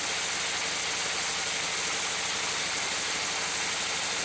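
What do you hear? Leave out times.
Band sawmill running steadily, its blade cutting lengthwise through a trembesi (rain tree) log. The noise is loud and even, with no pauses.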